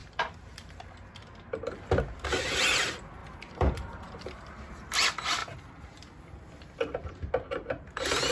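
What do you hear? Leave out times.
Power drill with a 13/32-inch bit boring bolt holes up through a wooden roof rafter.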